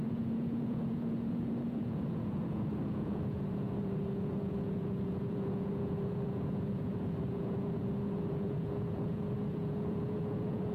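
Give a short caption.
2006 Suzuki GSX-R1000's inline-four engine through a full Yoshimura carbon/titanium exhaust, running at a steady cruising throttle with wind rush over the microphone.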